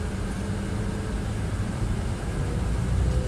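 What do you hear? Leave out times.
Kanto Railway KiHa 310 diesel railcar running, heard from inside its rear cab: a steady low engine and running hum.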